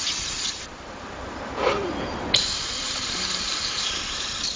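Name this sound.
paint spray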